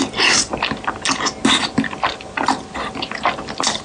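A person chewing a mouthful of tomato-flavoured noodles: a faint, irregular string of wet smacks and clicks of the mouth.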